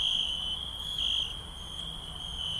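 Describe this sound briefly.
Night ambience of crickets chirping.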